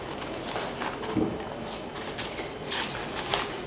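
Scissors cutting coloured paper: a few short, quiet snips with the paper rustling.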